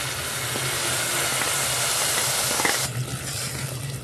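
Milk-soaked semolina hitting hot oil in a steel pot, frying with a loud, even sizzle as the milk's water flashes off in the oil. The sizzle drops abruptly a little over two and a half seconds in and carries on more quietly.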